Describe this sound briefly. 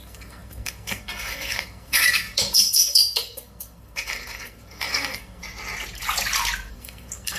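Water splashing in a plastic basin as hands scoop and pour it over a bathing baby monkey.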